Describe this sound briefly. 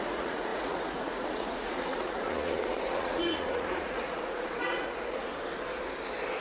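Busy street traffic.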